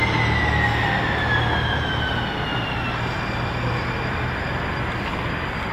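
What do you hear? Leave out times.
UTA TRAX light rail train passing and moving away, its electric motor whine sliding slowly down in pitch over a steady low rumble.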